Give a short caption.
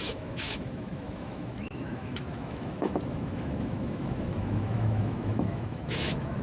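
Aerosol spray can spraying a ceramic vase.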